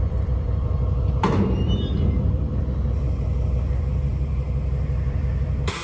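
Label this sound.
diesel locomotive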